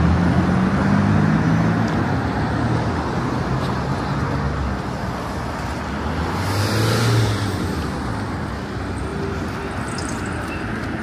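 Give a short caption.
Street traffic: a steady hum of cars on the road.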